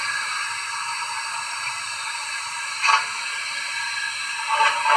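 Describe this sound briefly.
Steam locomotive sounds from a Zimo sound decoder in a Bachmann GWR 56xx 0-6-2 tank model, played through its small speaker. A steady steam hiss runs throughout.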